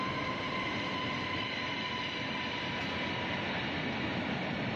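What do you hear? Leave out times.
Freight train rolling past: open wagons, covered wagons and empty flat cars clattering and rumbling on the rails.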